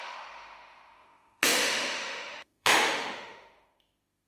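Two sharp hand claps about a second apart, each followed by a reverberant tail dying away over about a second, the first cut off abruptly. The claps are an echo test of a large room, comparing it with bare walls and with sound-absorbing fabric blankets hung.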